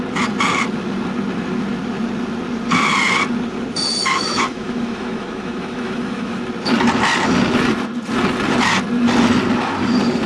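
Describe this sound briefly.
Drill press running at about 3000 rpm, a steel washer on the spinning shaft pressed down and grinding against a steel bar: metal rubbing on metal under load, a steady hum with harsher scraping that flares up and fades several times. The friction heats the washer red hot for a friction weld.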